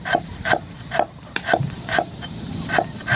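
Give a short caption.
Cleaver slicing through lemongrass stalks onto a thick round wooden chopping block.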